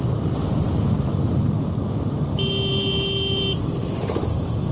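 Steady wind rush and engine noise from a moving motorcycle, with a vehicle horn sounding once for about a second about halfway through.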